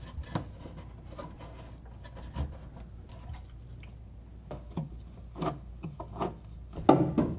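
Hands working the fuel hoses and fittings on a truck's fuel tank: scattered small clicks and rubbing of plastic and rubber parts, with a few louder knocks near the end.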